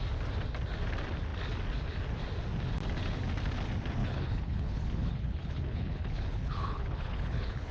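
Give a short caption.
Mountain bike descending a rough dirt trail at speed. Wind buffets the microphone, the tyres rumble and the bike rattles continuously over the bumps.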